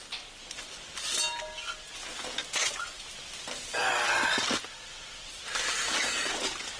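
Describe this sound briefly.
Handling of dishes: a few sharp clinks of a utensil against a dish, one ringing briefly, and three stretches of scraping and rustling.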